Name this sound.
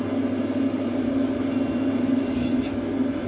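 band saw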